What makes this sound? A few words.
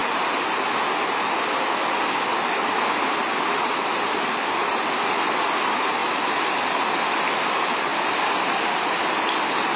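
floodwater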